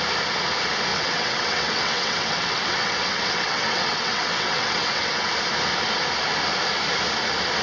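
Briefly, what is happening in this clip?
Dornier 228 twin-turboprop engines running steadily at idle on the ground: a loud, even turbine whine and rush with one constant high tone, no change in power.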